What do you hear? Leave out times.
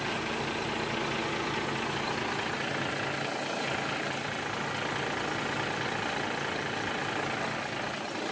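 Freshly rebuilt Mack E7 inline-six diesel engine idling steadily, close up in the engine bay.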